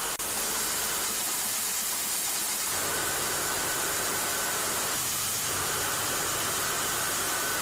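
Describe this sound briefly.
Loud, steady din of automatic production machinery making plastic wall plugs, with vibratory bowl feeders running: a constant hiss and rattle over a steady hum, whose lowest part drops out briefly a few times.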